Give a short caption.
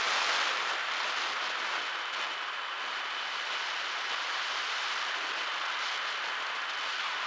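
Onboard sound of a Bixler 1.1 RC plane in flight: steady wind rush mixed with the drone of its electric pusher motor and propeller.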